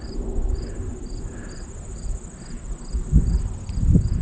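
Crickets chirping: a steady high-pitched trill with a regular chirp about three times a second. A couple of low rumbles come in near the end.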